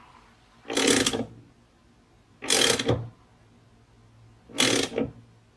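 Hand ratchet clicking on a lawn mower's blade bolt in three short strokes about two seconds apart, as the bolt is run in to hold a new blade.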